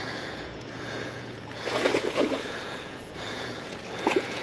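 Water splashing and sloshing during the fight with a hooked smallmouth bass, with louder splashes about two seconds in and again near the end.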